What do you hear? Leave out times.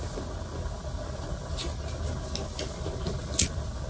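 A few light clicks and taps as a domino is handled by hand and set down on the floor.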